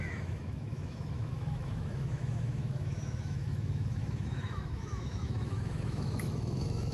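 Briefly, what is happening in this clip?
Steady low outdoor rumble of distant traffic and wind.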